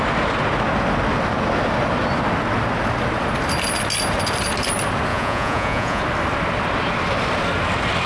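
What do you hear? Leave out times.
Street traffic at a city tram junction: a steady rumble of passing cars.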